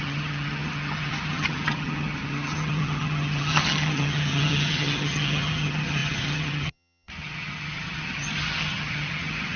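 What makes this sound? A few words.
engine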